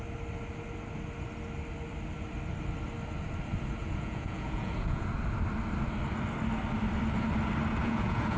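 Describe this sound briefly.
Indian Railways passenger train running along the station platform.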